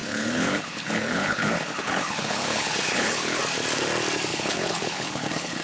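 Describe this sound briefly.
Trial motorcycle engines revving in repeated short blips, the pitch rising and falling again and again as the bikes are worked over rocks and roots.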